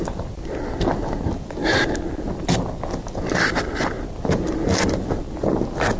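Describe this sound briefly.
Footsteps crunching and scraping on the loose rock and rubble of a mine floor, uneven in pace.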